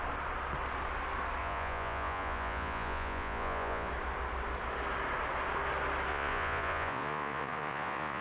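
Steady outdoor background noise, like distant traffic, with a low rumble that drops away about seven seconds in.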